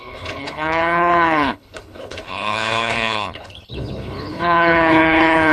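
Cow mooing three times, each call about a second long and dropping in pitch as it ends.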